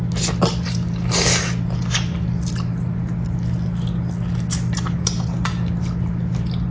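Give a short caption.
Chewing and biting of buttery lobster tail meat, with scattered clicks and crackles of lobster shell being picked apart by hand.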